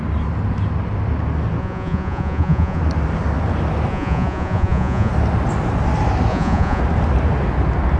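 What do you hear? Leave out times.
Road traffic on the bridge: a steady rumble of passing cars that builds slowly.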